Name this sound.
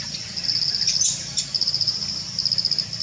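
insects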